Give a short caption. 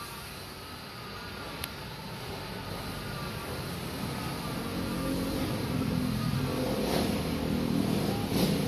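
Motor vehicle traffic.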